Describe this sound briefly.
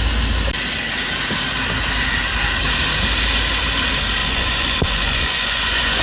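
Solar panel cleaning robot working on rain-wet panels: a steady mechanical hiss and whir from its drive and roller brushes, with a low rumble.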